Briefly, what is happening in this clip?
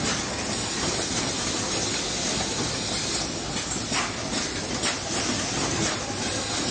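Automatic wire harness processing line running: a steady mechanical clatter with short, sharp pneumatic air hisses now and then.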